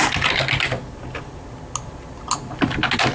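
Computer keyboard typing: a quick run of keystrokes, a pause of about a second and a half broken by one or two single key clicks, then another run of keystrokes near the end.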